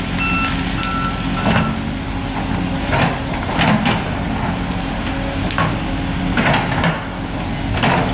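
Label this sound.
excavator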